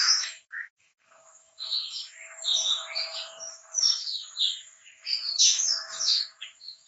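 Small birds chirping and twittering faintly in the background, many short notes, with a brief soft burst of noise right at the start.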